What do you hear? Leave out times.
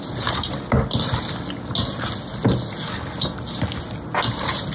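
Raw chicken wings being tossed and mixed by hand in a stainless steel bowl.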